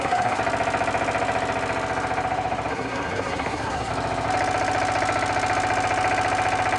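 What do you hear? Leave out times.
Four-stroke diesel test engine running steadily under dynamometer load, with a knocking beat.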